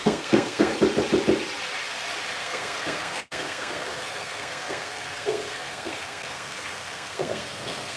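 Quick knocks for about two seconds as a plastic colander is tapped by hand to shake wet rice into the pot. Then the drained rice sizzles steadily as it starts to sauté with the browned orzo for a Turkish pilaf.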